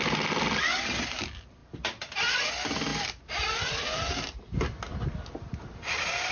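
Cordless impact driver backing out the screws that hold a boat's throttle-and-shift control in the console. It runs in four bursts of rapid hammering, the first the longest, and the motor pitch rises and falls with each trigger pull.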